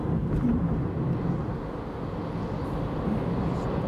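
Steady road and engine noise of a moving car, heard from inside the cabin. There is a brief click just after the start.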